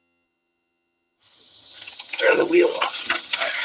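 Silence, then about a second and a half in a steady hiss fades in: air escaping from the punctured tire. A few small clicks and a short muffled vocal sound come through it.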